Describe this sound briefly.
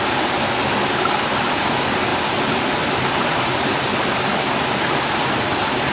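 Small mountain stream splashing over a low rocky cascade into a pool: a steady, even rush of water.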